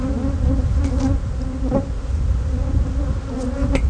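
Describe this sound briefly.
A mass of honeybees buzzing around an opened hive and a queen excluder tray heaped with shaken bees, a steady drone that wavers slightly in pitch, with a few short clicks.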